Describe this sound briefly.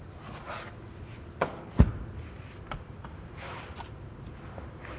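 A large mass of bread dough being lifted and slapped down on a floured worktable by gloved hands: four dull thuds.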